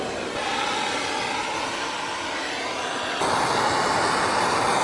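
Handheld butane gas torch burning with a steady hiss as its flame heats a blackened kettle to hurry it to the boil; the hiss gets louder about three and a half seconds in.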